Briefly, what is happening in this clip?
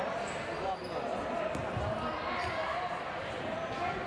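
Basketball bouncing on a hardwood court over the constant chatter and shouting of players and spectators in a large sports hall.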